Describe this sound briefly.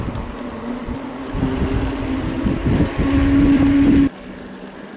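Giant Stance 2 29er mountain bike riding over a rough trail: a rumble with many small knocks and wind on the microphone, plus a hum that grows louder and rises slightly in pitch.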